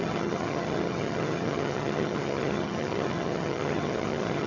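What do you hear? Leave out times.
Bosch WAB28220 washing machine with its drum spinning the laundry: a steady motor hum with a constant low tone over the rush of the turning drum.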